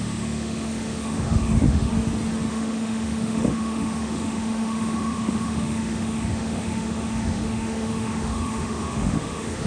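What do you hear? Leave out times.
A steady low mechanical hum, with wind gusting against the microphone a few times.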